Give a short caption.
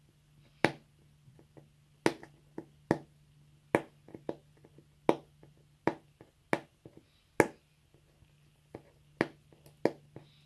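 Plastic wrapping being torn and peeled off a phone's retail box.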